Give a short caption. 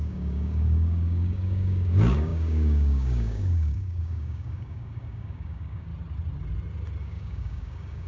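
Cars driving out in a line with their engines running.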